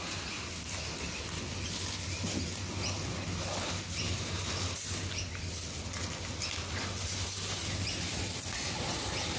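Seven-week-old Doberman puppies play fighting on grass: faint scuffling with scattered sharp clicks, the loudest about four and a half and seven and a half seconds in.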